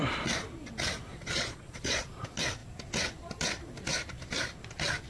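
Halved coconut scraped against a hand coconut grater (kurani), making rhythmic rasping strokes about two a second as the white flesh is grated off the shell.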